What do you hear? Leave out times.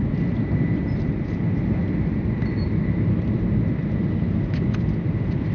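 Steady low rumble of a Shinkansen bullet train running at speed, heard inside the passenger car, with a faint steady high whine over it and a few light clicks.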